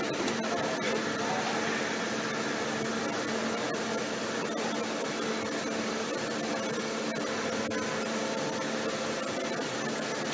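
Three-axis CNC vertical milling machine running with a steady whirring hum as its axes travel back to the home position.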